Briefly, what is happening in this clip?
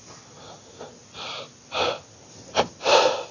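A person breathing close to the microphone: a few short breaths or sniffs.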